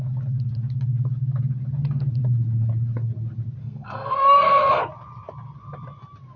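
A hen gives one loud call about four seconds in, trailing off into a thinner, falling note. Before it, a low steady hum and faint scattered ticks.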